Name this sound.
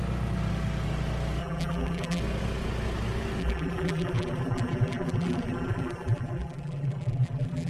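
snowblower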